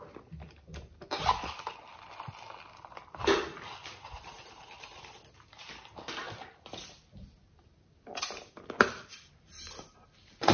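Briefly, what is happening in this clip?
Close-up handling of plastic toys and containers over a glass dish of slime: an irregular series of sharp clicks and taps, with softer rubbing and rustling between them.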